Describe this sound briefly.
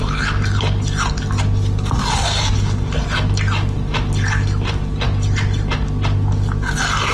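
A block of frozen basil-seed ice being bitten and crunched close to the microphone: constant small crackles and clicks of the ice, with several louder bites spread through.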